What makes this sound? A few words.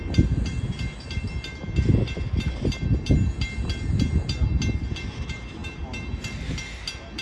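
crossing bell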